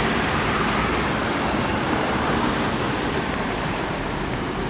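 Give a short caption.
Road traffic passing on a multi-lane street, with engines humming and tyres hissing.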